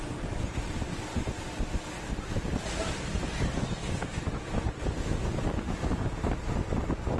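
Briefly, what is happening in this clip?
Steady road and wind noise from inside a moving vehicle, with wind buffeting the microphone.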